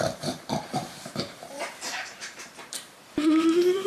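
A young baby's short grunts and snuffles, irregular and close by, while he is held. Near the end a woman hums one note that rises slightly in pitch.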